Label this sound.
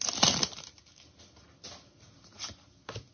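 foil wrapper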